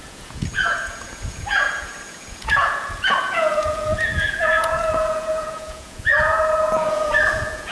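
Hunting hounds baying on a hare's trail: the pack giving tongue on the scent. Short yelps come first, then longer drawn-out bawls from about three and a half seconds in.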